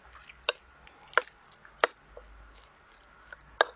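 Cream cheese filling being mixed in a bowl: soft squelching, with sharp clicks of the utensil against the bowl, the first few coming evenly about two thirds of a second apart.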